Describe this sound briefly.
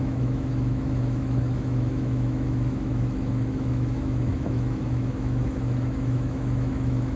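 Wake-surf boat's engine running steadily at surfing speed, a constant low drone over the rushing water of the wake.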